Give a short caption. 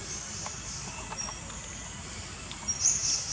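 Outdoor ambience.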